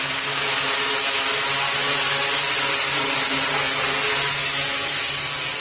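Quadcopter with four KDA 20-28M brushless motors and 10-inch Gaui props, hovering: a steady buzzing hum of motors and props with an airy hiss, getting a little quieter near the end as it moves away.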